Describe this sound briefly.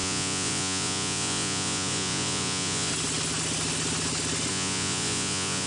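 Sawmill band saw running steadily while its blade rips lengthwise through a log: a constant machine hum under the hiss of the cut.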